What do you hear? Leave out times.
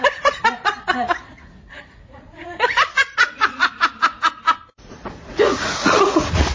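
A person laughing hard in rapid, evenly pulsed bursts, in two long bouts.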